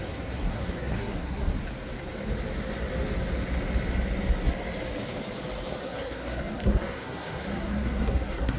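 Engine hum of a passing motor vehicle, swelling for a few seconds and then fading, over steady low outdoor rumble; a short thump sounds about six and a half seconds in.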